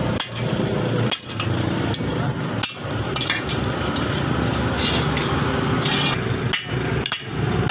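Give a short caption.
Hand hammer striking a flat steel hoe plate on an anvil block.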